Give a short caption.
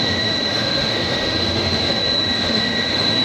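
Steady machinery noise of a running pet-chew extrusion production line, with a constant high whine over a broad mechanical hum.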